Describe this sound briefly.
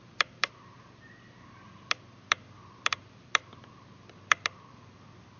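Sharp clicks.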